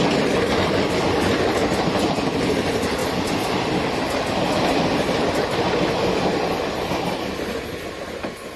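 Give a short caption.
Indian Railways passenger coaches rolling past at speed, a steady rumble and clatter of wheels over the rail joints.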